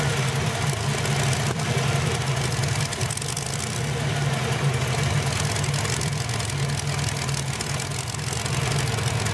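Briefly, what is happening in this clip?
A pair of large boat engines with open exhaust stacks running loudly at idle.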